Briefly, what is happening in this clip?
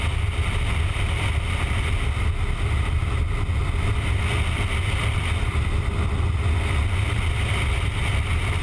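Motorcycle cruising at a steady highway speed. Heavy, steady wind rumble on the microphone covers the engine running underneath.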